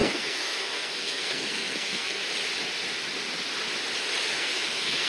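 Steady outdoor rushing hiss of sea and wind, with a short muffled bump right at the start.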